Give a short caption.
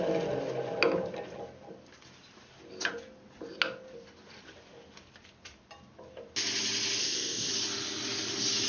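JET JWL-1443 wood lathe running while wood is worked on the spinning piece.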